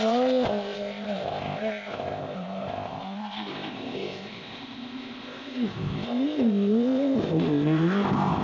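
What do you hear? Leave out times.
Ford Puma Rally1 cars' turbocharged 1.6-litre four-cylinder engines revving hard on gravel.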